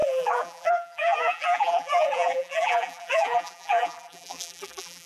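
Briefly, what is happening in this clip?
Rabbit hounds baying.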